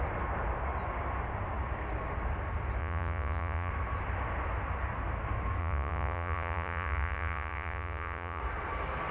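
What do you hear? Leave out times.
Airbus A350's two Rolls-Royce Trent XWB turbofans at takeoff power as the jet takes off and climbs away.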